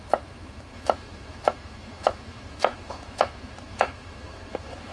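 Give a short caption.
Knife chopping on a cutting board. A few scattered knocks come first.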